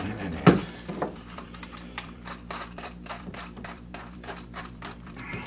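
Quick run of light clicks, about five a second, from a screwdriver driving a screw to fasten an electrical outlet box to the wall, after a single sharp knock under a second in.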